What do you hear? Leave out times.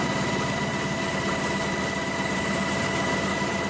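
Aircraft cabin noise: a steady engine drone with a fine, fast low pulsing and a constant high whine.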